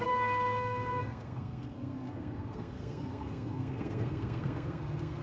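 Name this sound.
vehicle horn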